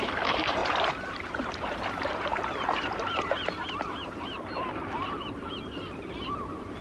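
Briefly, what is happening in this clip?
Seagulls crying again and again over sea water lapping and splashing.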